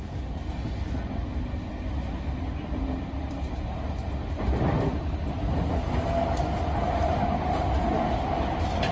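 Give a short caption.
Sotetsu 8000 series electric train pulling away and running, heard from inside the cab: a low rumble of wheels on rail that grows gradually louder as it gathers speed.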